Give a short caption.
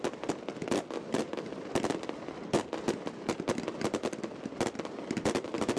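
Aerial fireworks display.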